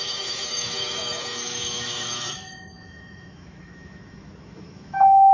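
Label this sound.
fire alarm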